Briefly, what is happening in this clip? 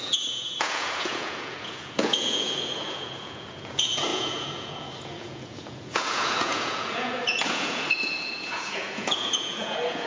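Badminton rally in an echoing sports hall.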